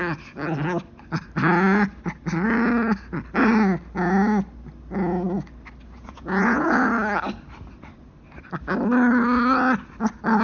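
Chinese Crested dog growling in play: a run of short, pitched, wavering growls with brief breaks between them, a quieter pause about seven and a half seconds in, then longer growls near the end.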